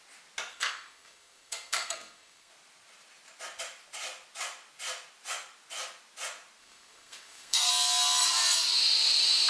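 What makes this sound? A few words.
blast gate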